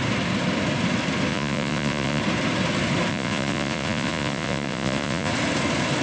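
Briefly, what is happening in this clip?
New Holland combine harvester running steadily while cutting and threshing rapeseed.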